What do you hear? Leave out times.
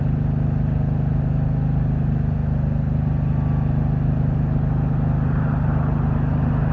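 An engine runs steadily at a constant speed throughout.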